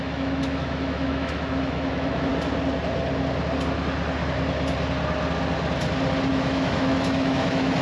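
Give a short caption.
BNSF diesel locomotives pulling an empty oil train into the yard, their engines running with a steady low note that grows louder as they approach.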